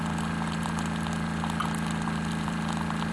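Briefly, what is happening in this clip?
A kitchen appliance heating water for tea: a steady hum with an even hiss and a few faint clicks and crackles.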